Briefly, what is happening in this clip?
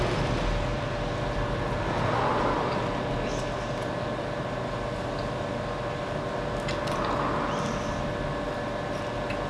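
Steady mechanical ventilation hum with a faint constant tone, swelling softly now and then, with a few faint clicks.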